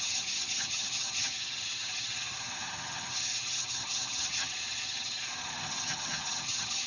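Flat hone scissor sharpening machine running with a steady hum while a shear blade is ground back and forth on its 80-grit abrasive pad: about four rasping passes of a second or so each. The grind is bringing up a new 45-degree convex bevel on the blade.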